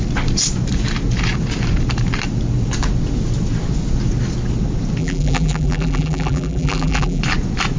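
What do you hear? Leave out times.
Room tone in a pause of a lecture: a steady low hum with scattered small clicks and knocks.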